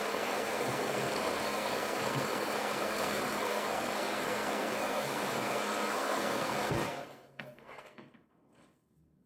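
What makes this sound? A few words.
hair dryer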